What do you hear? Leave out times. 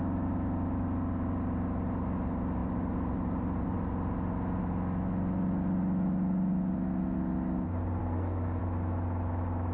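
Safari 400 helicopter's Titan 390 four-cylinder piston engine starting.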